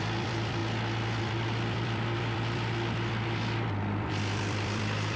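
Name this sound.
tractor engine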